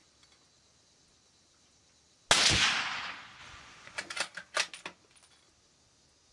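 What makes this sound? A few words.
rifle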